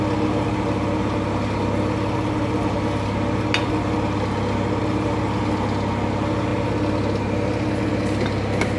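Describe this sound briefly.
Steady low machine hum.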